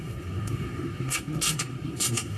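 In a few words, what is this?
parakeet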